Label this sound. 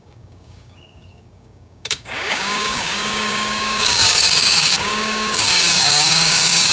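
rotary tool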